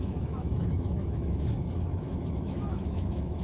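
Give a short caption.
Steady low rumble of a passenger train running at speed, heard from inside the carriage, with scattered faint clicks and knocks from the running gear.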